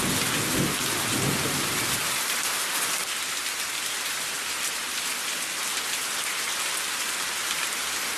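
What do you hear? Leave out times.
Steady rain hissing.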